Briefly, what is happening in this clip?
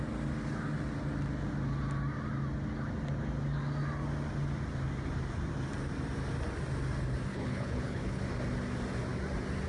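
Motorboat engine running steadily at speed, its hum over the rush of wake water and wind.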